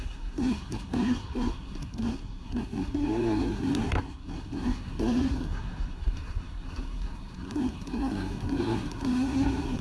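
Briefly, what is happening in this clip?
250-class off-road motorcycle engine ridden hard, its pitch climbing and falling again and again as the throttle is worked through the gears, with clatter and knocks from the rough trail.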